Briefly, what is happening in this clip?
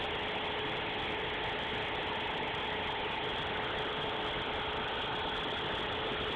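CNC router spindle running at a steady speed while milling slots into a metal waveguide: a loud, even whine and cutting noise with no change in pitch.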